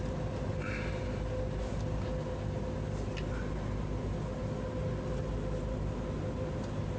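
A steady low mechanical drone with a constant hum under it, and a couple of faint short clicks, one about a second in and one about three seconds in.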